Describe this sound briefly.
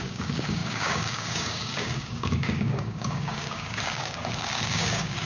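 Manual meat grinder crushing a dry, crumbly food: continuous irregular crunching and crackling as the auger forces it through the cutting plate, over a low steady grinding noise.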